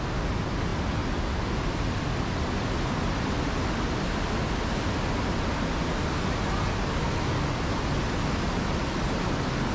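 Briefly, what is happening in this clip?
Mountain torrent rushing and churning through a narrow rock gorge: a loud, steady noise of white water.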